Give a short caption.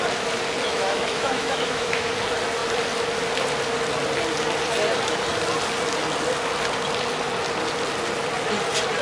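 Steady outdoor background hiss with a constant mid-pitched hum and faint, indistinct voices now and then.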